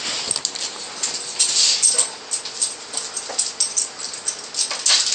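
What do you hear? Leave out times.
A dog eating a Beggin' Littles bacon-flavoured treat: irregular wet clicks and smacks of chewing, with a few short hissy bursts.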